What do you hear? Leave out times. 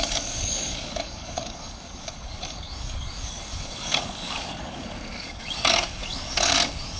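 Electric drive motor of a Rival MT10 RC monster truck whining up in short rising bursts as it accelerates across grass.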